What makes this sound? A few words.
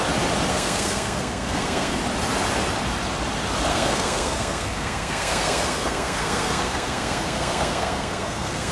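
waves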